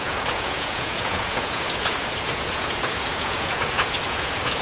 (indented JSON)
{
  "title": "Sherwood Forest - Idle Rain",
  "date": "1998-10-27 16:16:00",
  "description": "A common Northwest rainshower is caught out an open window. Water falling through the trees mixes with more splattering on the deck, and sudden rushes as water in the gutters overcomes the pine needles and washes down the downspouts. Wind gusts occasionally pick up the intensity. Meanwhile, daily commerce continues unabated in the background.\nMajor elements:\n* Rain falling on the trees, deck and ground\n* Distant traffic\n* Jet airplane\n* Train (2 miles west)\n* Edmonds-Kingston ferry horn (2 miles west)\n* Furnace vent",
  "latitude": "47.79",
  "longitude": "-122.37",
  "altitude": "106",
  "timezone": "America/Los_Angeles"
}